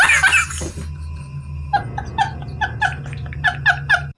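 A man laughing hysterically. Loud rhythmic laughter fades out in the first second, then from about two seconds in comes a quick run of short, high-pitched gasping bursts of laughter, about three or four a second, which stops abruptly near the end.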